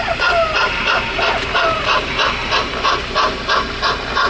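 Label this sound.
model steam locomotive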